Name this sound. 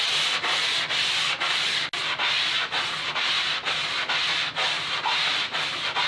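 sanding sponge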